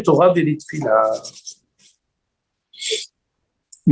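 A man speaking in French that stops about one and a half seconds in, followed by a pause broken only by a short, soft hiss near three seconds.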